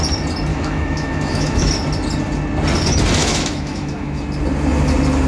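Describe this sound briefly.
Inside an Optare Solo M880 single-deck bus on the move: steady engine drone and road noise with a faint thin whine.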